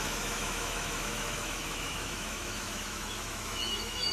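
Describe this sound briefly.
Arriva LINT diesel multiple unit running into the station.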